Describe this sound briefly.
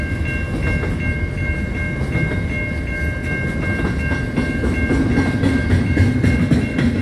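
Container freight train's wagons rumbling and clacking over a level crossing, with the crossing's warning bell ringing steadily on top as a high, unchanging tone.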